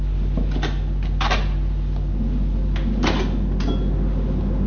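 A few light clicks and taps as a metal spoon scoops flour from a paper flour bag into a stainless steel mixing bowl, over a steady low electrical hum.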